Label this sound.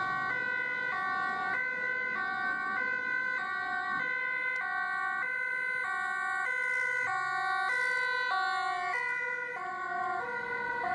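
ambulance siren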